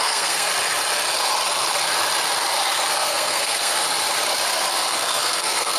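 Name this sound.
model train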